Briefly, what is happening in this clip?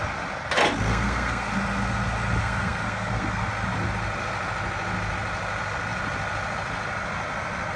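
John Deere 210LE skip loader's engine running under load as the loader bucket is raised and the machine is driven.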